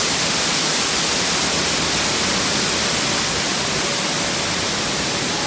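Steady, even rush of a water-park waterfall heard from just behind the falling curtain of water.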